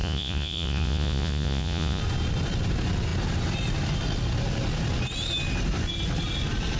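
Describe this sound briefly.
Dense city road traffic: a steady rumble of many vehicle engines and tyres, with brief high-pitched tones now and then.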